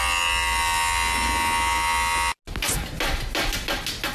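Small electric hair clippers buzzing steadily on a cat's fur, a constant hum with a high whine, until it cuts off abruptly about two and a half seconds in. A quick, regular beat of sharp taps, about three a second, follows.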